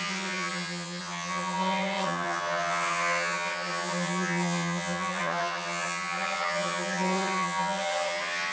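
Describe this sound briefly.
Control-line model airplane's two-stroke glow engine running at high revs in flight: a steady buzzing whine that sags and rises in pitch a few times as the plane circles and manoeuvres.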